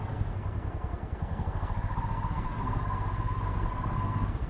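Motorcycle engine running at low revs as the bike rolls slowly forward. A thin steady whine joins about two seconds in and stops about four and a half seconds in.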